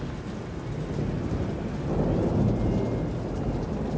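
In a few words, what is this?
thunderstorm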